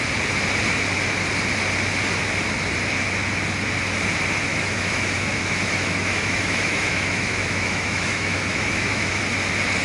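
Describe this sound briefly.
A high-speed passenger ferry's waterjet drives thrusting at speed: a steady rush of churning water with a constant low engine hum and a steady high whine underneath.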